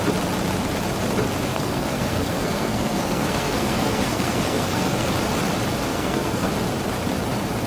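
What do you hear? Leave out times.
Steady rain falling on a car, heard from inside the cabin: an even hiss with a few louder single drops.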